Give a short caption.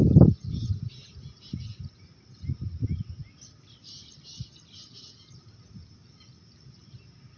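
A caged male black francolin calling.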